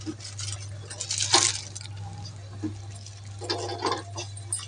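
Spatula stirring and scraping a thick, wet yogurt masala in a steel pot, with soft squelches and an occasional clink or scrape against the pot, loudest about one and a half seconds in. A steady low hum runs underneath.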